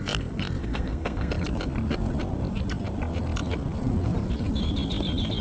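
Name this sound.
food tearing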